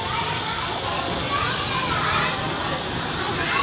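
Children's voices and people talking at a busy children's ride, over a steady background hubbub.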